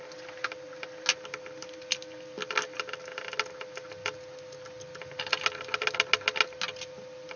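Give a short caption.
Small metal clicks and taps of a screwdriver turning screws in an aluminium drill gear housing, coming in quick clusters, over a faint steady hum.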